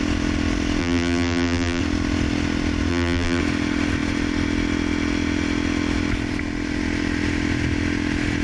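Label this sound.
motorcycle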